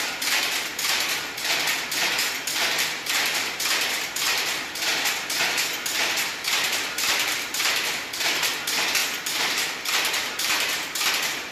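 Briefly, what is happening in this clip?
Jacquard power loom weaving a silk saree, running at a steady rhythm.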